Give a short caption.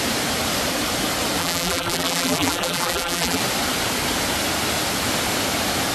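Steady rush of flowing stream water, an even hiss with no break.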